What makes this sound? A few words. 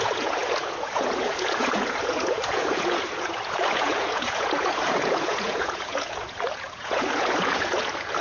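wading water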